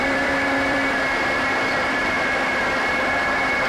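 Countertop blender running steadily, its motor whine holding one even pitch as it purées a thick sauce.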